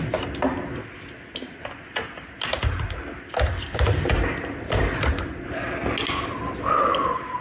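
Scattered light plastic clicks and taps as a battery is fitted and pressed into the battery compartment of an iRobot Braava 380t robot mop.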